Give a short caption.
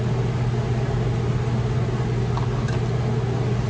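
Steady low machine hum, even in level throughout, with a few faint light clicks and clinks here and there.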